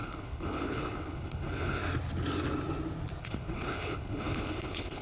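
Thin split kindling sticks clicking and tapping as they are laid by hand over a small kindling flame: a few sharp, light clicks spread out over a faint background hush.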